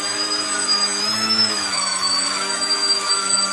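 Battery-powered electric motor and propeller of an indoor foam 3D RC airplane held in a hover, a steady high whine that wavers slightly in pitch as the throttle is worked to hold the plane up.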